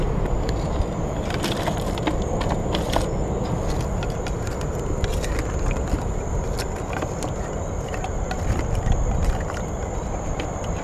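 Outdoor ambience: a steady low rumble with scattered light clicks and crackles and a faint steady high tone.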